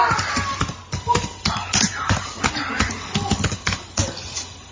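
Fingers tapping and handling a phone held close to its microphone: a string of irregular clicks and taps, with sharper ones about two seconds in and about four seconds in.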